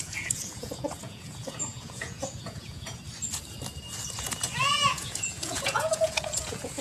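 Newborn puppies nursing from their mother: scattered small suckling clicks and short squeaks, with one high, arching squeal about five seconds in and a few more squeaks just after.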